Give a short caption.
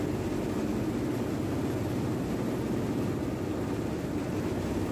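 Cotton ginning machines running in a mill hall: a loud, steady mechanical drone with a constant low hum.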